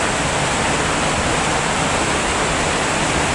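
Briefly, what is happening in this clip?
A river rushing steadily over rocks, an even hiss that does not change.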